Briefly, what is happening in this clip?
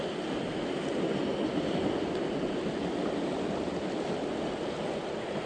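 Steady surf: sea swell washing over and around shoreline rocks.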